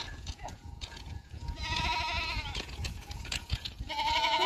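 Grazing flock of goats and sheep bleating: two long, wavering bleats, one about two seconds in and another starting near the end.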